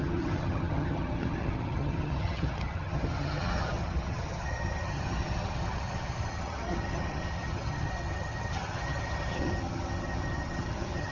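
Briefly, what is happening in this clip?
Small quadcopter drone lifting off the pavement and hovering low.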